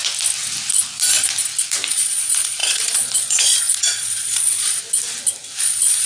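Steel spoon stirring puffed rice in a steel kadhai: irregular clinks and scrapes of the spoon against the pan over the rustle of the dry rice as it is roasted with spices.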